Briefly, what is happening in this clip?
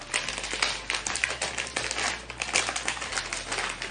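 Plastic candy wrappers crinkling and rustling as small packets are pulled from a multi-pack bag and handled and opened, with a continuous run of small crackles.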